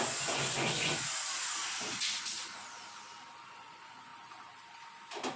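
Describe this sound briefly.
Power drill running in short bursts on an aluminum frame post.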